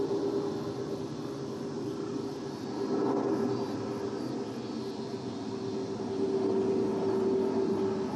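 Twin-engine jet airliner passing overhead: a steady distant jet drone with a constant hum in it, swelling about three seconds in and again near the end.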